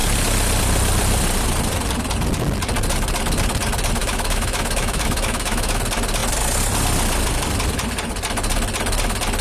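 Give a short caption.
Zetor tractor's diesel engine idling steadily with an even diesel clatter, heard close to the engine block.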